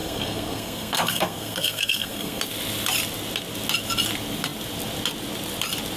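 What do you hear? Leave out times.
Burger patties sizzling on a flat-top steel griddle.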